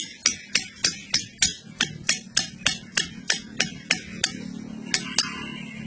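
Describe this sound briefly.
A small wooden peg being hammered into a dirt path with a wooden stick.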